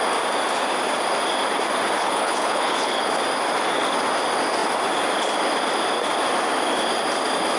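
Outdoor ambience at dusk: insects chirring steadily in several continuous high tones over an even rushing noise.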